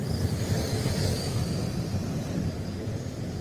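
Electric RC race cars running laps on an indoor carpet oval, their motors giving a faint, wavering high whine over a steady low rumble of the hall.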